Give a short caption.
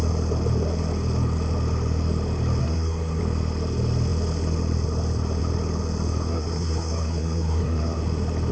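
A towing boat's engine running steadily, heard underwater: a constant low hum held on a few fixed low pitches.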